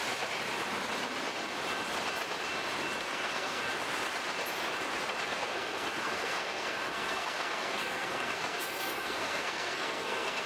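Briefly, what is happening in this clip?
Tank cars of a crude-oil train rolling past, a steady noise of steel wheels on rail with clickety-clack and a faint steady high whine.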